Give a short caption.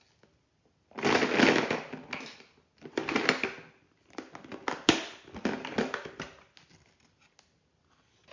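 Hard plastic toys and toy cases being handled and opened: scattered clicks, rattling and rubbing of plastic.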